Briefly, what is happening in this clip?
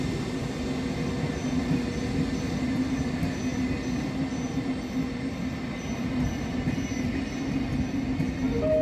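ÖBB class 1144 electric locomotive and its CityShuttle coaches rolling past on a shunting move.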